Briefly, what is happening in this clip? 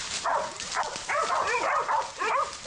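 Hog dogs barking and yelping in a rapid, overlapping chorus while holding a big wild boar at bay.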